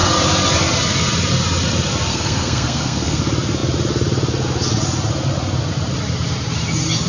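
A motor vehicle engine running steadily with a low hum. A few faint high chirps come in about four and a half and six and a half seconds in.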